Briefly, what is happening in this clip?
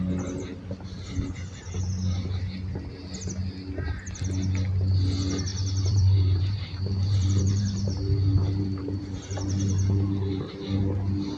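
Small birds chirping.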